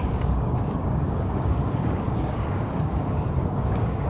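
Low, steady wind rumble on the microphone over faint outdoor background noise, with no distinct sound events.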